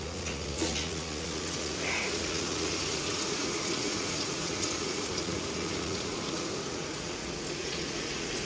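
Chopped capsicum, onion and potato sizzling steadily in oil in a kadhai, with a few light clicks of a knife cutting a tomato over the pan.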